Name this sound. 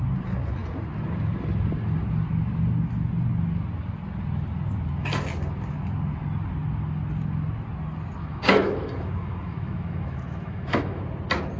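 skateboard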